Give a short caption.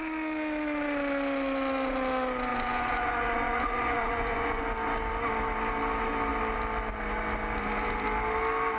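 Motorcycle engine heard from on board at speed.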